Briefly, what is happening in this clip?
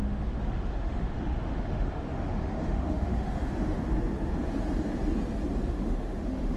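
Electric trams passing at close range.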